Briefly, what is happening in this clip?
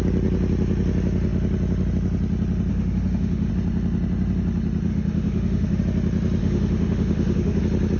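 2021 Yamaha YZF-R1's crossplane inline-four through a Two Brothers exhaust.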